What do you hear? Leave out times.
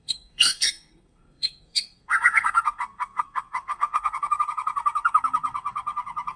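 White-rumped shama singing: a varied run of short whistled phrases and chattering notes with brief pauses between them.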